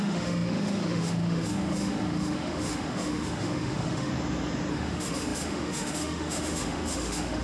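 Pencil scratching on drawing paper in short, quick shading strokes, with a rapid run of strokes in the second half.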